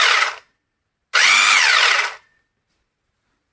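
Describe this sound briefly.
Electric hand mixer running steadily with its wire whisks beating in a bowl, with a constant motor hum.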